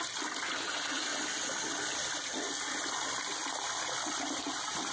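Toilet flushing: a steady rush of water swirling down the bowl, starting at once.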